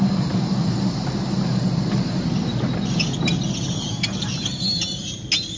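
Miniature railway train running along the track, heard from a carriage as a steady low rumble of wheels on rail. From about halfway, high-pitched metallic squeals and sharp clicks from the wheels join in as it slows on the curve into the station, and the rumble drops away near the end.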